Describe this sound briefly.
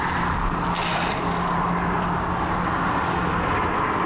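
Road traffic on the bridge.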